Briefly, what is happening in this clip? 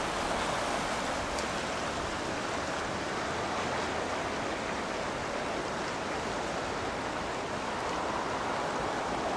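Steady rushing of the Skeena River running high and fast in flood: a continuous, even noise of moving water.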